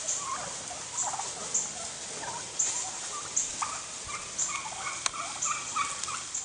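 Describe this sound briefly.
A flock of birds calling: many short calls overlapping in a dense, irregular chatter that thins out now and then. A faint high ticking runs behind it.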